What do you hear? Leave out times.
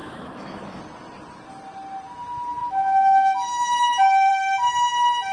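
Japanese ambulance pulling out.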